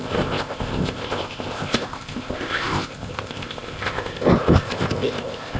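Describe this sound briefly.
Wind buffeting the microphone, with irregular scuffs and knocks of footsteps on the stone blocks of a jetty.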